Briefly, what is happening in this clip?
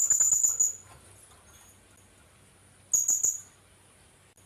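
Philippine hanging parrot (kulasisi) calling.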